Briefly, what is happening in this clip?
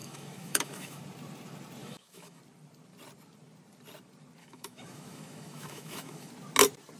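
Workshop handling sounds: scattered light knocks and clicks of wood and tools over a low steady hum.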